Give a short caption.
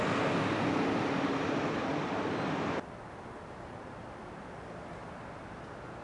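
Road traffic.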